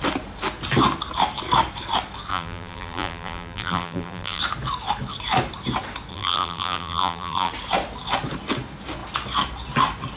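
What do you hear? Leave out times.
Biting into and chewing crisp green stick-shaped treats, with many sharp crunches coming in quick runs and a few louder bites.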